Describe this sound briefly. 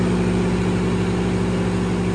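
A 60 kW standby generator's turbocharged engine runs steadily under heavy load during a load bank test.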